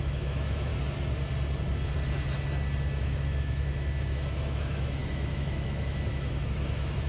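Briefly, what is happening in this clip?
Helicopter in flight, its engine and rotor making a loud, steady drone with a deep hum, as heard inside the cabin.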